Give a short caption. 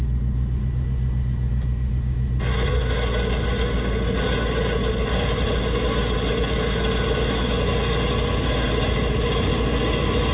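Off-road vehicle's engine idling steadily while parked.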